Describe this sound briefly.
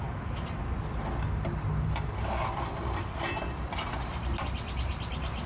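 Leather-gloved hands working wires and twist-on wire connectors inside a metal wall pack light housing: scattered small clicks, taps and rubbing over a low steady background rumble.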